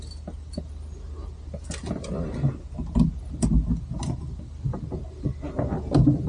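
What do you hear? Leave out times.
Irregular clicks, knocks and rustles of people handling gear in a small aircraft cockpit, with the engine not running, over a faint steady low hum.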